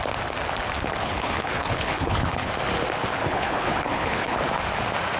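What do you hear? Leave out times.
Steady rain falling, with many irregular drops tapping close by.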